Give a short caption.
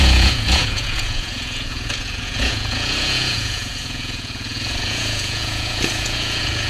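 Yamaha Raptor 700R quad being ridden at speed over a dirt track, its single-cylinder engine running under heavy wind noise on the helmet microphone.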